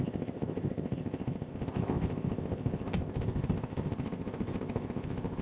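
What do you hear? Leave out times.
Small boat motor running steadily with a fast, even putter.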